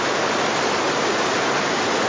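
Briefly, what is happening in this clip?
Mountain stream rushing over boulders in small cascades of white water: a loud, steady, even rush with no change.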